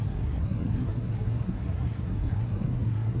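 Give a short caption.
Motorcycle running at low road speed, heard from on board the bike: a steady low rumble.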